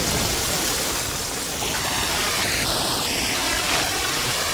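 Heavy rain pouring onto bare rocky ground, a steady hiss.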